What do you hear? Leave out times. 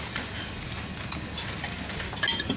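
Cutlery clinking and scraping on china plates during eating, in sharp, irregular clinks scattered throughout.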